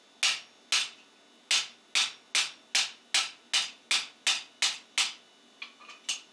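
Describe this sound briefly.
Hand hammer striking a guillotine-style tool on the anvil, forging a tenon on a hot steel bar. Sharp ringing blows come first in three pairs.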